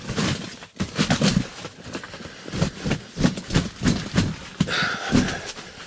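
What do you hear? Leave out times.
HABUTWAY folding camping cot being set up: irregular clacks and knocks of its metal frame and legs being unfolded and pushed into place.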